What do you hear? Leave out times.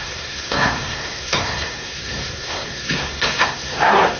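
A spatula stirring rice, onion and chestnut stuffing in a frying pan.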